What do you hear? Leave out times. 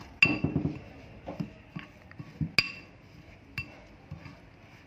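A spoon stirring semolina and curd in a cut-glass bowl, knocking and clinking against the glass at irregular intervals.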